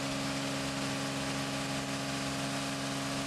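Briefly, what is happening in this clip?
Steady mechanical drone with several held tones.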